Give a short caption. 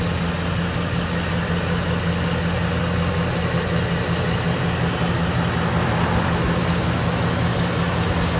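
Ford F-250 Super Duty pickup's engine idling steadily.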